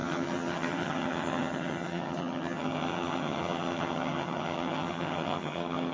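Gas stove burner flame burning with a steady, even rushing hiss. The owner finds the flame noise unusually loud and says it is new in the last month or two.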